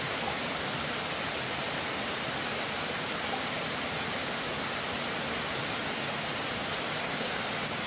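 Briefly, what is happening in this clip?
Steady rain falling: an even hiss with faint scattered drop ticks and no change in strength.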